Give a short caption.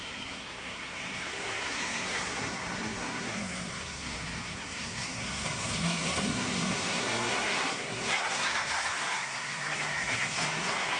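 BMW E46 320d's four-cylinder turbodiesel revving up and down repeatedly as the car slides through drifts, over a steady rushing noise.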